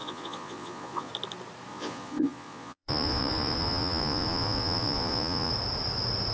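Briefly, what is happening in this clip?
Budgerigar moving about its wire cage.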